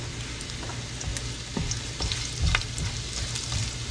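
Julienned ginger sizzling and crackling in hot oil in a nonstick pan. In the second half a silicone spatula stirs it around the pan, adding a few soft knocks.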